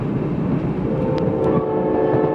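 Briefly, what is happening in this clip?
Reading & Northern #425's steam locomotive whistle sounds the grade-crossing signal, long, long, short, long.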